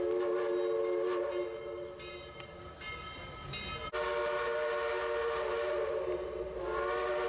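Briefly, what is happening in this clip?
Steam locomotive's multi-note chime whistle blowing a chord in three long blasts.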